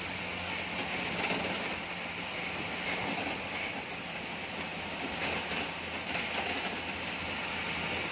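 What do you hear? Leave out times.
MSRTC bus heard from inside the driver's cabin while under way: its engine runs with a steady low drone over constant road and cabin noise.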